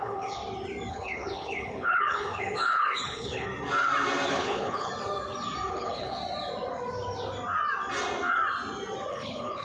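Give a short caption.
Birds calling and chirping.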